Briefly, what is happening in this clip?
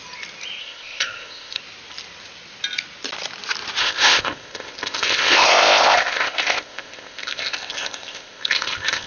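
Clams poured from a plastic bag into a cooking pot.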